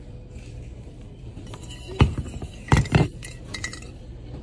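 Hard objects clinking and knocking together as a bin of clothes is rummaged through by hand: a sharp knock about two seconds in, then a louder pair of clinks a second later, each followed by a short high ring, and a few lighter ticks, over a steady low hum.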